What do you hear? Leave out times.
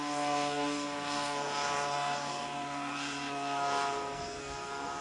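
Radio-controlled model airplane flying overhead, its motor and propeller making a buzzing tone that slowly drops in pitch and fades as it moves away.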